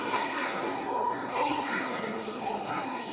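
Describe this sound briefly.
A group of young children's voices sounding together in unison, with drawn-out held tones.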